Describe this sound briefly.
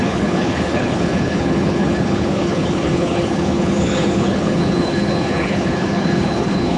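Ring rolling mill on a forging line running: a steady mechanical drone with several constant hums and no distinct blows.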